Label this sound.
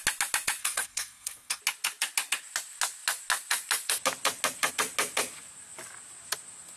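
knocking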